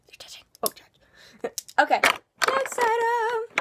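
A girl's voice: faint whispery sounds at first, then a loud vocal burst about two seconds in and a held, wavering sung note lasting about a second.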